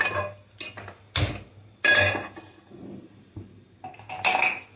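Cookware clanking: pans and utensils being handled on a gas stove. There are a handful of sharp knocks, each ringing briefly, and the loudest comes about two seconds in.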